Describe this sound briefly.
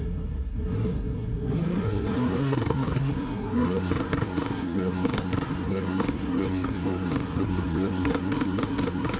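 Toyota Supra Mk4 engine idling.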